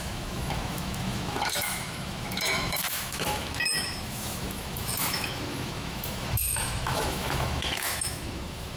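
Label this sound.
impact driver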